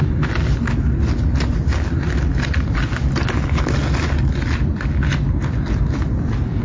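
Cats eating kibble and wet food from plastic trays, with quick irregular crunching clicks over a steady low rumble.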